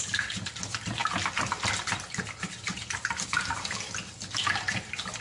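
Wire whisk spun back and forth between the palms in a bowl of thin liquid custard mix, making faint irregular swishing and sloshing with light clicks of the wires against the bowl.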